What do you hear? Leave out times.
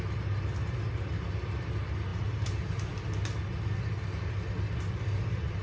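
A steady, low engine drone of tree-crew machinery running, with a few faint clicks and knocks over it.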